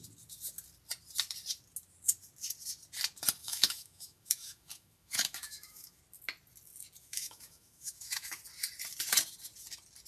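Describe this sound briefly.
Fingers handling a small adhesive pad and picking at its paper backing to peel it off: scattered faint crackles and small clicks.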